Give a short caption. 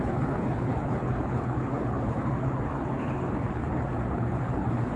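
Steady hum of road traffic.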